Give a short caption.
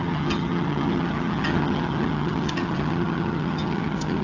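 Kubota compact tractor's diesel engine running steadily while carrying a log slung from its front loader bucket.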